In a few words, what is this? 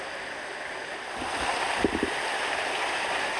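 waterfall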